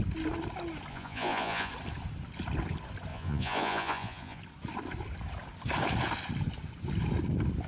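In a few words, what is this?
water splashing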